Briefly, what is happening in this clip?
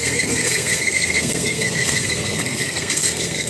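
Engine of an M35A2 6x6 army cargo truck running steadily, a low even rumble, with a thin steady high tone over it.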